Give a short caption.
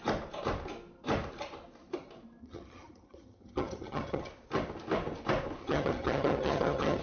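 Rapid rasping strokes of a long blade working through material by hand, in bursts.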